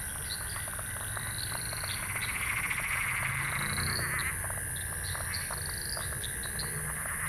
Newington Armory, Sydney, NSW, Australien - Frogs
Frogs in the evening in a small area of wetland at the entrance of the Newingtomn Armory